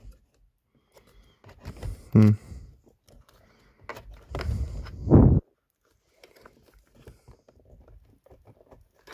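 Flat screwdriver prying at the plastic latch of a steering-wheel airbag connector: scattered clicks and scrapes of metal on plastic, with a louder, longer scrape about five seconds in.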